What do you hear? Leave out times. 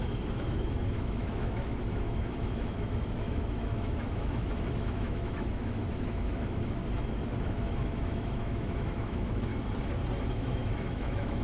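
Case IH 2188 combine harvester running steadily while harvesting, a continuous low machine drone of engine and threshing gear.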